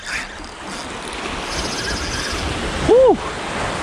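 Small surf waves washing and splashing in the shallows. About three seconds in, a short loud call rises and falls in pitch.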